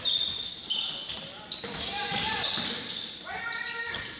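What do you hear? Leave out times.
Basketball dribbled and bouncing on a hardwood gym floor, with repeated sharp strikes, short high sneaker squeaks and players' voices calling out, all echoing in a large hall.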